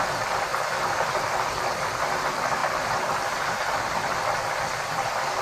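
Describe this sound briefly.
Whole marinated chicken deep-frying in hot oil in a wok-style pan, the oil sizzling and bubbling steadily with fine crackling.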